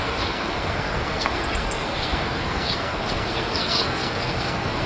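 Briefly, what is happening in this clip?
Rural outdoor ambience: a steady background hiss with many short, high bird chirps scattered throughout.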